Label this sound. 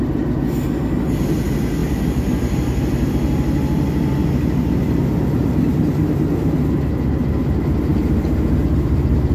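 locomotive engine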